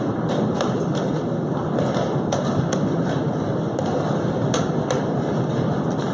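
Sharp, separate clicks and taps of chess pieces being set down and a chess clock being pressed in a fast game, over steady room noise.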